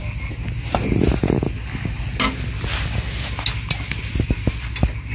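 Scattered light clinks and knocks, the sharpest about two and a half seconds in, over a steady low rumble.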